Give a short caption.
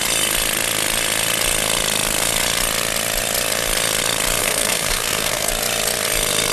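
Pneumatic rock hammer chattering steadily as it chips into asphalt pavement, a fast unbroken rattle of blows, hammering out a corner of a loop-detector saw cut.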